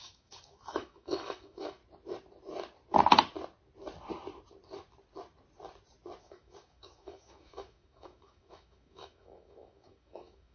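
A person chewing crisp fried dried fish close to the microphone, with a run of crunching bites that is loudest about two and a half seconds in, then softer, sparser chewing crunches.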